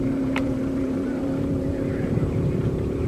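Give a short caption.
Land-speed race car's engine running down the course on the salt flats, heard from a distance as a steady drone.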